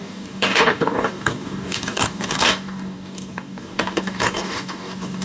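Plastic keyboard retaining clips of a Dell Latitude 5490 being pried loose with a spudger, with the keyboard rattling in the case: a string of sharp clicks and clatters, busiest about a half to two and a half seconds in and again near the end.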